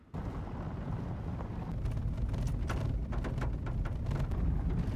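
Truck driving on a dirt gravel road, heard from inside the cab: a steady, loud road and tyre rumble with many sharp ticks of gravel hitting the truck. It starts abruptly about a third of a second in.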